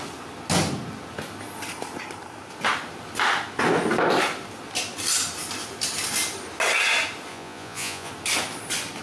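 A toy crocodile knocking and scraping on a concrete floor as a baby macaque handles and chews it: a string of irregular clattering knocks, thickest in the middle stretch.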